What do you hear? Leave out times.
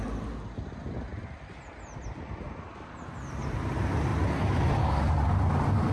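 Road traffic.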